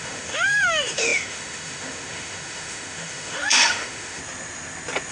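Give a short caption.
Three-week-old Bengal kittens mewing: four short, high, arched mews.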